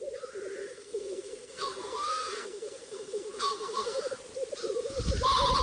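Wild animal calls: a continuous low, fast-pulsing trill, with four louder, harsher calls over it. A low rumble comes with the last call near the end.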